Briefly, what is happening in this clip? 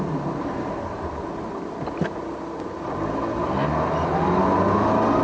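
Car engine and tyre noise heard from inside the cabin.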